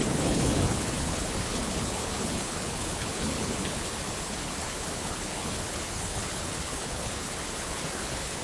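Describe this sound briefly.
Heavy rain falling steadily.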